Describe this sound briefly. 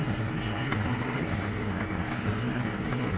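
Diesel excavator engine idling steadily, a constant low hum, with scattered light clicks and taps.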